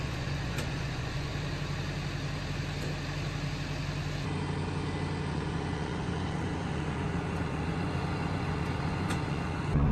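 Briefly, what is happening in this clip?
Car engine running steadily with an even low hum and a couple of faint clicks.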